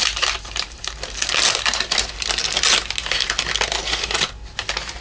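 Wax-paper wrapper of a 1984 Topps baseball card pack crinkling and tearing as it is peeled open by hand, in a run of crackles that eases off near the end.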